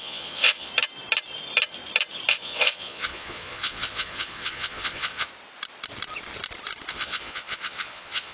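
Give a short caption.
Brass mallet striking a metal leather punch, driving holes through leather laid on a wooden block.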